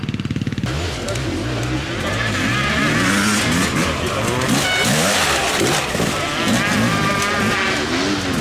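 Several enduro motorcycle engines idling and revving, their pitch rising and falling over one another, with voices mixed in.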